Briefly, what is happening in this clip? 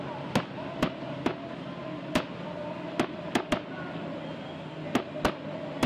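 Firecrackers going off, a dozen or so sharp bangs at irregular intervals, over the steady drone of many outboard-powered speedboats running at full throttle.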